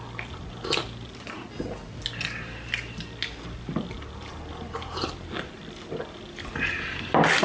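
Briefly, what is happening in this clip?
Close-up eating sounds.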